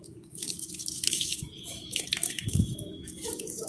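Water poured from a plastic jug, splashing and soaking into the sandy soil of a plant bed, with a dull thud about three seconds in.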